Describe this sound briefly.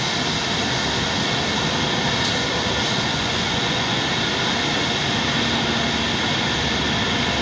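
Steady din of a canning production line's machinery: a dense hiss with several steady whining tones over it, changing little throughout.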